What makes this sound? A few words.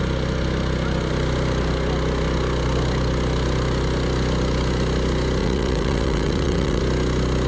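sawmill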